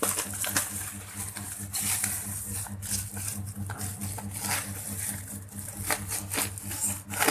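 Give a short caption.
Black plastic bag and bubble-wrap packaging crinkling and tearing as it is cut open with scissors, with irregular snips and rustles over a steady low hum.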